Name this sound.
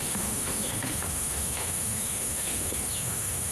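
bamboo poles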